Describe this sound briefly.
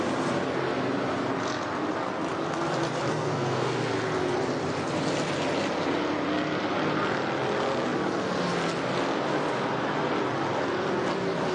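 A pack of Thunder Car class stock cars racing on a paved oval, several engines running hard at once, their pitch rising and falling as the cars go round.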